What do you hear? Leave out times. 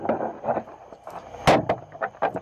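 Irregular scraping, pulling and knocking as a large catfish is handled and skinned by hand on a table: short noisy strokes of varying loudness, one after another, with sharp knocks in between.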